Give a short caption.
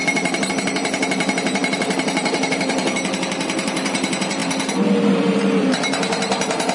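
Hydraulic rock breaker on a JCB 3DX backhoe hammering rock in rapid, continuous blows, over the steady drone of the backhoe's diesel engine.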